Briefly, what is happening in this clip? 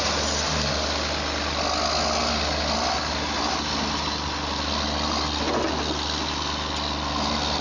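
John Deere farm tractors' diesel engines running hard under load while one tractor pulls another out of deep mud; the engine note rises and falls several times.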